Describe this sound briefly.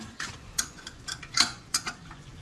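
Irregular light clicks and clinks, about eight of them, as wires and plastic connectors of a motorcycle wiring harness are handled and worked by hand, over a faint steady low hum.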